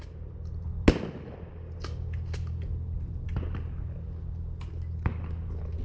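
A shotgun firing once at a flying clay target about half a second in, a sharp report that echoes away. It follows a first shot just before and is the second shot at the same target. A few fainter sharp cracks come later over a steady low rumble.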